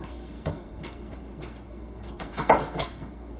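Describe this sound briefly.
Chinese cleaver knocking and tapping on a cutting board, with clinks of kitchenware, as raw chicken wings are trimmed and their joints cut.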